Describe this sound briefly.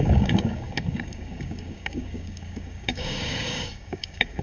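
A diver breathing underwater through a regulator: a short hiss on each inhale.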